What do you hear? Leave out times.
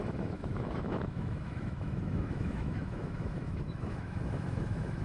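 Wind rushing over the microphone and the steady low rumble of a moving vehicle on the road.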